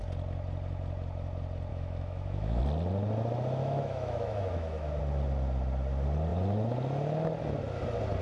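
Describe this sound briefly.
2016 Chevrolet Corvette Stingray Z51's 6.2-litre LT1 V8 idling.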